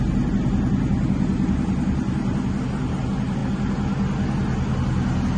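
Ford Mustang GT's 5.0-litre V8 idling steadily through a Borla aftermarket exhaust, a low, even idle with no revving.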